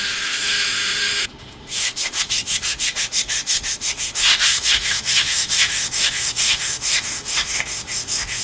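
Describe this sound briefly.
Sanding work.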